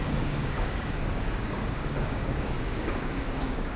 106台灣台北市大安區 - Wenshan Line (Taipei Metro)
from Technology Building Station to Zhongxiao Fuxing station, Binaural recordings, Sony PCM D50 + Soundman OKM II
Taipei City, Taiwan, 28 October 2013, 15:46